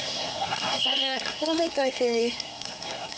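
A volleyball served with a single sharp hand slap about a third of half a second in, followed by players calling out to each other.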